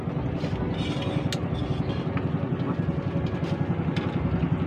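A small engine running steadily at a constant speed, with a few light clinks of spoons on dishes.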